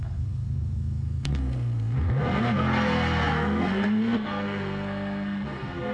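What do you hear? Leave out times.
Car engine running steadily.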